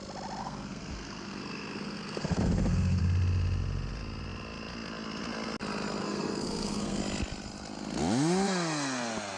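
Stihl MS 460 two-stroke chainsaw running, with a loud heavy thud about two and a half seconds in. Near the end the saw revs up and winds back down, then the sound fades to quiet.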